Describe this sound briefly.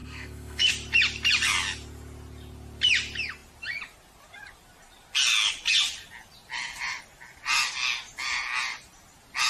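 Ring-necked parakeet squawking.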